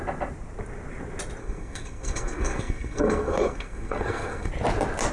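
Large cardboard shipping box being handled as its flaps are opened: cardboard rustling and scraping with scattered knocks, a few louder scrapes and knocks in the second half.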